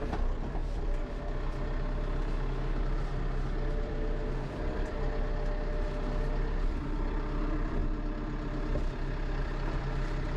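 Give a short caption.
Massey Ferguson 2850M compact tractor's diesel engine running steadily under way, heard from inside the closed cab, with a faint click or two.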